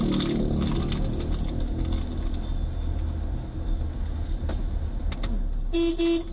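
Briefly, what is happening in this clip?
Car cabin noise while driving: a steady low engine and tyre rumble heard from inside the car.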